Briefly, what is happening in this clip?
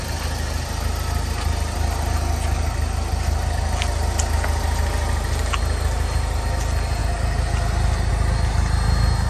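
2008 Pontiac Solstice GXP's turbocharged 2.0-litre four-cylinder engine idling steadily.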